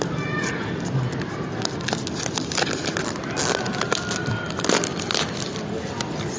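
Clear plastic shrink wrap being torn and peeled off a smartphone box: a run of crackles and sharp rips, loudest about three and a half and four and a half seconds in.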